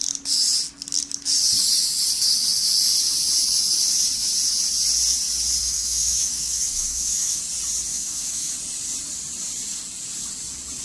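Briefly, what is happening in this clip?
Clockwork wind-up motor of a toy giraffe puzzle kit running, a high, fast buzzing whirr as the walking mechanism turns.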